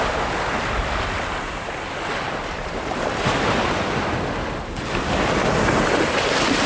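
Ocean surf: waves washing in and ebbing, the hiss swelling three times, near the start, about three and a half seconds in and again about five and a half to six and a half seconds in.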